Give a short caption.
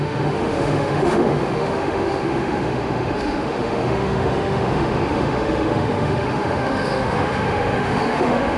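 Steady drone of factory machinery in a briquette plant, with a thin high whine held throughout. A few light knocks sound over it.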